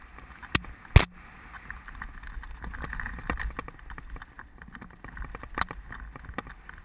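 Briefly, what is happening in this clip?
Mountain bike descending a rough dirt trail at speed: tyres rumbling over dirt and stones, and the bike rattling with frequent sharp knocks, with wind on the microphone.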